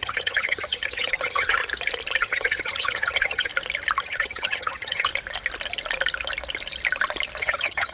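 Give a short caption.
Small woodland stream trickling and splashing over mossy stones: a steady babble of many small splashes.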